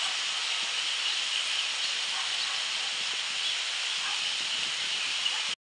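A steady high hiss with a few faint short notes in it, which cuts off suddenly about five and a half seconds in.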